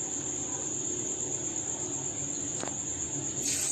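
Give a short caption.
Lumps of palm-fruit batter dropped into hot refined oil, sizzling and bubbling in a frying pan as deep-fried fritters.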